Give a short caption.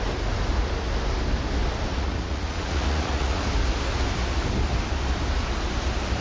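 Wind buffeting the microphone on an open ferry deck, a steady low rumble, over the rushing hiss of the ship's wake churning astern.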